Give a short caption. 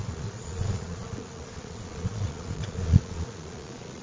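A mass of honeybees buzzing steadily around an open hive and nuc as the colony is worked. A few low thumps come and go under the hum.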